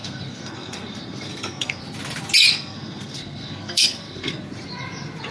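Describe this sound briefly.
Small parrots giving short, shrill calls.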